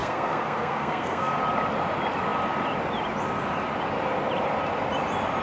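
Backup alarm on construction equipment beeping steadily, about one beep a second, over a steady background hiss, with a few faint bird chirps.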